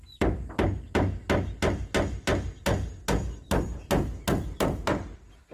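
Hammer driving a nail: a quick run of about a dozen steady blows, roughly three a second, then a pause and one last strike.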